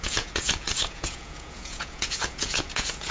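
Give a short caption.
A deck of oracle cards being shuffled by hand.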